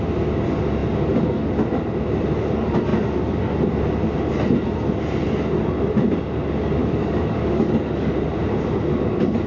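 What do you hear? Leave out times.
KiHa 220 diesel railcar running along the track, heard from inside the cab: steady engine and wheel noise, with occasional clicks as the wheels cross rail joints.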